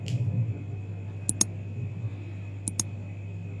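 Two pairs of short, sharp, high clicks, the pairs about one and a half seconds apart, over a steady low electrical hum.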